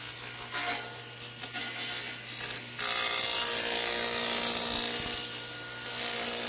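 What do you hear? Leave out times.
Table saw ripping a board lengthwise.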